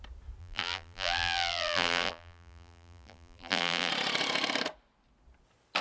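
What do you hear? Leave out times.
Cordless drill/driver driving screws into wooden boards in about eight short runs. In several runs the whine falls in pitch as the screw draws tight into the wood.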